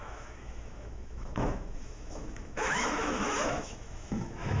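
A wooden dresser drawer sliding in its runners with a rasping rub, heard twice, the second near the end; a single sharp click comes before it, over a steady background hiss.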